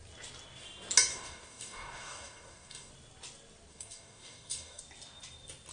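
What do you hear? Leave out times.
Spoons and forks clinking and scraping on glass plates as noodles are eaten.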